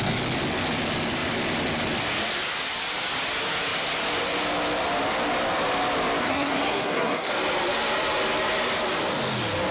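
Two drag cars launching at full throttle side by side, engines revving hard with the pitch climbing, dropping back at each gear change and climbing again as they pull away down the strip.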